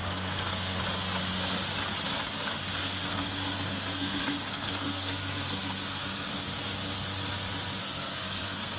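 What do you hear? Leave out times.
Rice combine harvester running steadily as it cuts and threshes rice: a constant engine hum under a dense mechanical noise.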